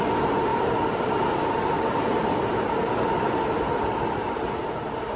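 R160 New York City subway express train running through the station without stopping: a steady rumble of steel wheels on rail with a steady whine over it, fading over the last second or so as the rear car passes.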